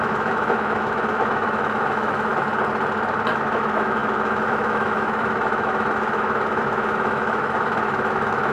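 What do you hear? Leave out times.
Cine film projector running: a steady mechanical hum and rattle from its motor and film transport, unchanging throughout.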